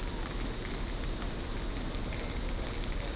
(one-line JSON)
{"title": "台灣高鐵台中站, Taiwan - In the square outside the station", "date": "2015-04-30 18:57:00", "description": "In the square outside the station", "latitude": "24.11", "longitude": "120.62", "altitude": "31", "timezone": "Asia/Taipei"}